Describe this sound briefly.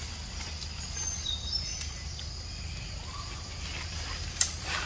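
Outdoor ambience: a steady high insect drone over a low rumble, broken by a few brief clicks or rustles.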